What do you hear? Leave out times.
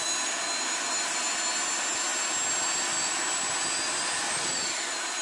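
Homemade turbocharger burn barrel running on unfiltered waste oil: a steady jet-like roar with a high turbo whine.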